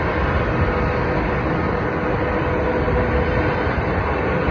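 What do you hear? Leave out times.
Airbus A220-300's Pratt & Whitney PW1500G geared turbofan engines running at idle after pushback. It is a steady rumble with a held hum tone and no change in pitch.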